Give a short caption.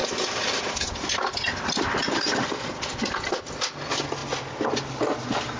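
Unpacking and handling sounds: packing paper rustling, with scattered knocks and clinks as metal tools and parts are set down on a wooden sawhorse bench.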